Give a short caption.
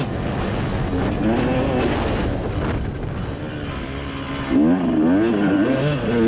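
Dirt bike engine revving up and down while riding a dirt trail, its pitch rising and falling repeatedly with the throttle and shifts.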